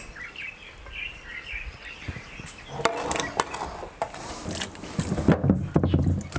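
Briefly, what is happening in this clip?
Metal wok ladle clinking and scraping as stir-fried shredded pork and garlic scapes are scooped onto a porcelain plate, with birds chirping in the background.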